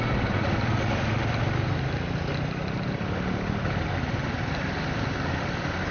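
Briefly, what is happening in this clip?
Motorcycle engine running while riding at road speed, a steady low rumble whose pitch rises and falls a little with the throttle, mixed with road and wind noise.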